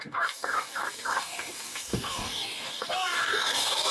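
Propane hissing from a hot air balloon's burner as the pilot works its valves, starting suddenly about half a second in and getting louder toward the end.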